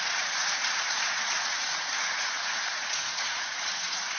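Audience applauding steadily: dense, even clapping from a seated crowd at the close of a lecture.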